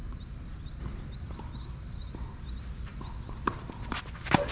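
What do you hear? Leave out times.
Tennis rally: a few sharp pops of rackets striking the ball.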